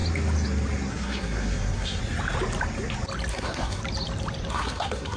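Swimming-pool water sloshing and trickling around a person wading waist-deep, with small scattered splashes and drips in the second half as he moves to the edge.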